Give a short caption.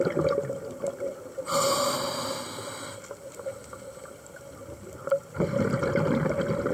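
A scuba diver breathing through a regulator underwater: a short hissing inhalation.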